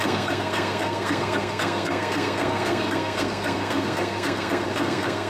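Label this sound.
metal lathe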